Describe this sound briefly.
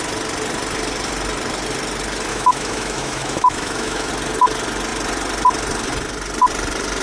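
Film countdown leader: a steady film-projector clatter runs throughout.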